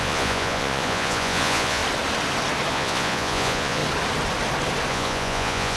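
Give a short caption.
Steady low drone of quad outboard engines on a catamaran center-console boat cruising slowly, mixed with water wash and wind noise on the microphone.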